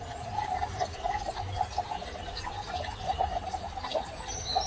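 Outdoor garden wildlife: a continuous fast chirring call runs throughout, and a bird gives a couple of brief high chirps about four and a half seconds in.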